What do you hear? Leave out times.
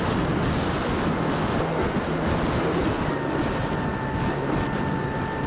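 Radio-controlled model airplane in flight, heard from its onboard camera: loud, steady wind and airflow rushing over the microphone.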